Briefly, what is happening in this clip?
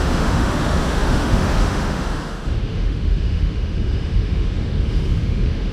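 A waterfall and the creek rapids below it rushing, a loud, even wash of water noise.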